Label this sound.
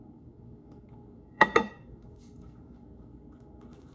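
cracker wrapper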